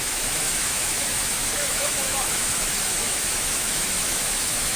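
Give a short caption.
Large waterfall in full monsoon flow: a steady, heavy rush of falling water that covers the whole range from low to high, with no pauses.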